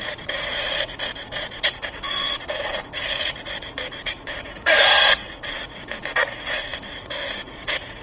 Sound effects > Objects / House appliances
COMRadio-Blue Snowball Microphone, MCU Hand Turbine, Tuning, AM Band Nicholas Judy TDC
A hand turbine radio tuning. AM band. Much static.
am, Blue-Snowball, tuning